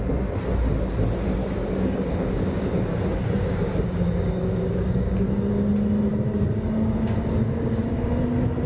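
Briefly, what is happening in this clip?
Pesa Swing 122NaSF low-floor tram running, heard from the passenger cabin: a steady rumble of wheels on rails, with a motor whine that slowly rises and falls in pitch as the tram speeds up and slows down.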